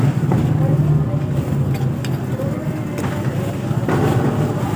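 A steady low hum runs throughout, with a few faint, short metallic clicks as a 1/2-13 UNC tap is turned by hand into the motorcycle crankcase's stripped drain-plug hole to cut new threads.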